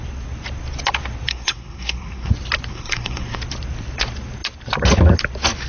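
Scattered sharp clicks and taps of a screwdriver and hands working on a washing machine drain pump's plastic housing, taking off the cover over its coil. The clicks come about a second apart, then cluster into a short clatter about five seconds in.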